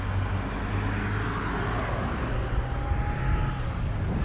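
Highway traffic on a wet, slushy road: a vehicle passes close by, its tyre hiss swelling through the middle and fading, over a steady low rumble.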